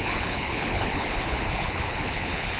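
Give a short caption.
Steady wash of small surf waves breaking along a sandy shore.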